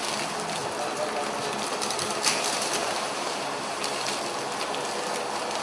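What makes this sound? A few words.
room noise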